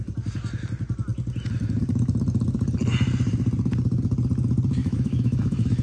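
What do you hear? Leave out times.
Motorcycle engines idling just after a cold start, with an even pulsing beat.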